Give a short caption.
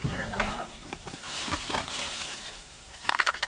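Plastic trash bags and packaging rustling and crinkling as hands dig through a dumpster, with scattered small knocks and clatters from items being moved.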